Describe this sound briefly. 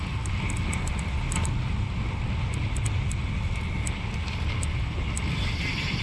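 Wind buffeting a road bike's handlebar-mounted action camera at race speed: a loud, steady low rumble with tyre noise.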